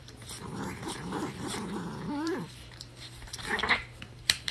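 A pet growling low and continuously, the growl ending in a short rising-and-falling whine about two seconds in, then quieter with a few sharp clicks.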